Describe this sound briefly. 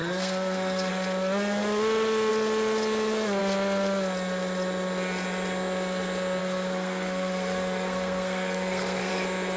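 Electric motor and pusher propeller of an EasyStar model plane droning steadily, heard from on board.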